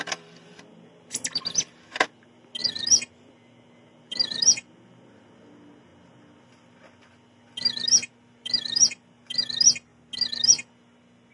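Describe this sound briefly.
Star Wars R2-D2 edition Xbox 360 console playing its built-in R2-D2 beeps and whistles.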